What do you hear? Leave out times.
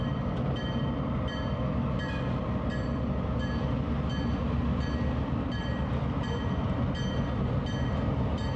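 New York & Atlantic diesel locomotives, a switcher and a GP38, running slowly past with a steady engine drone.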